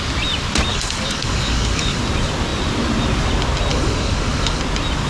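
Outdoor lakeside ambience: small birds chirping faintly over a steady low rumble. A single sharp click comes about a second in, followed by a few lighter ticks.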